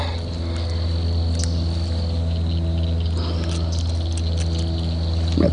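Insects trilling steadily in a thin, high tone over a low, steady hum.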